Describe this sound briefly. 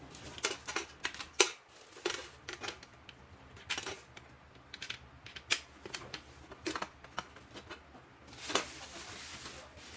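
Irregular clicks, knocks and plastic rustles of a stand mixer being handled: its steel bowl, whisk and tilting head moved and fitted, and its plastic wrapping crinkled. A steady low hum runs underneath.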